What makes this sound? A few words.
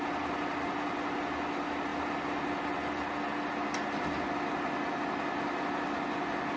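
turret lathe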